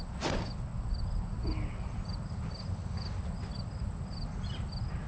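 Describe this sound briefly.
Crickets chirping steadily in a regular rhythm, with wind rumbling on the microphone.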